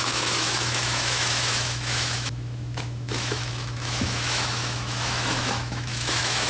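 Plastic packaging crinkling and rustling as it is handled and pulled off a new blender's motor base and out of its glass jug, in several bursts that are loudest at the start and again near the end, over a steady low hum.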